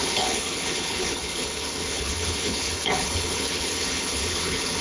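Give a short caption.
Food sizzling in a pan.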